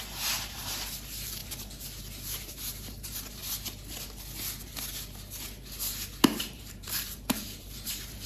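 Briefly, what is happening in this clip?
Hands rounding pizza dough into balls on a wooden board: faint rubbing of dough against the wood.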